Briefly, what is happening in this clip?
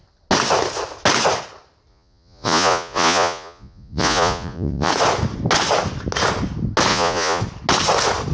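Glock 34 9mm pistol fired in quick strings of shots, well over thirty in all.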